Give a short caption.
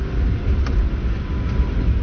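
ES2G Lastochka electric train heard from inside: a steady low running rumble with a few sharp clicks.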